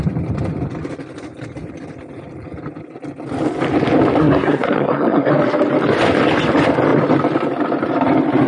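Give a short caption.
Skate runners scraping at speed over rough lake ice, with wind buffeting the microphone.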